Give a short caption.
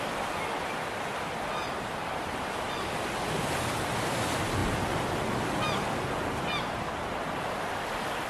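Steady wash of the sea and wind on the microphone.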